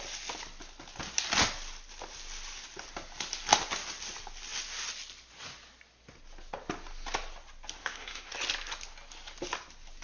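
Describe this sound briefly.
Clear plastic shrink-wrap being torn and crumpled by hand off a box of trading cards: irregular crinkling and tearing rustles that stop and start.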